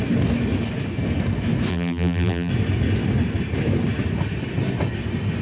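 Suhaildev Superfast Express coaches rolling along the track, a steady rumble with the clack of wheels over rail joints, heard from a coach doorway.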